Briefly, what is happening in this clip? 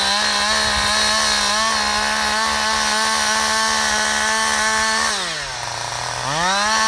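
Two-stroke chainsaw run at full throttle in five long stretches while cutting at the base of a dead tree, easing off and revving back up between them.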